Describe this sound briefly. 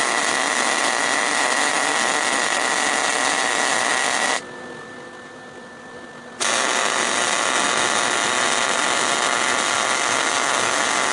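MIG welding arc crackling steadily as a bead is run along a gap in a sheet-steel seam with .035 wire.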